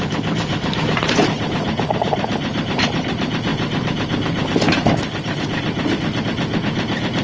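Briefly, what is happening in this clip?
Sailboat's newly rebuilt inboard engine idling steadily on its first run, with a few sharp knocks and clunks over it.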